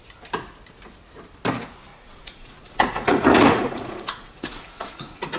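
Metal knocks, clanks and a rattling scrape as a car radiator is worked loose and lifted out of the engine bay, loudest a little past halfway.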